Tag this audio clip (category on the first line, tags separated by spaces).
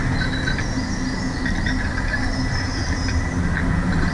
Soundscapes > Nature
raspberry-pi artistic-intervention field-recording weather-data phenological-recording data-to-sound alice-holt-forest nature modified-soundscape sound-installation Dendrophone natural-soundscape soundscape